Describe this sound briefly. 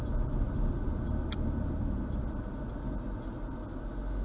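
BMW M240i's turbocharged inline-six engine and tyre noise heard from inside the cabin.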